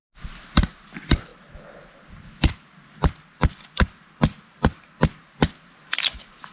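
Wood being chopped. Two blows land about a second in, then eight sharp, evenly spaced blows come at about two and a half a second. A rougher cracking strike follows near the end.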